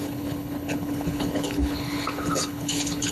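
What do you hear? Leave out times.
A raccoon handling food in a stainless-steel feeder bowl: faint scattered clicks and clinks.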